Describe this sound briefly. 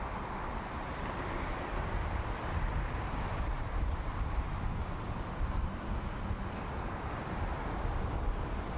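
City road traffic passing a tram stop.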